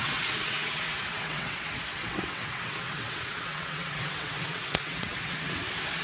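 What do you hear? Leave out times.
Small model train locomotives, a Thomas the Tank Engine and an NYC 0-4-0T, running fast on the layout track.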